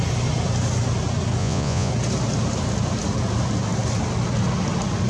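Steady low rumble and hiss of outdoor background noise, with no distinct sound standing out.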